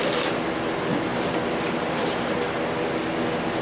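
A steady low hum with a few faint steady tones. Near the start there is a faint rustle of a plastic bag and a flour scoop.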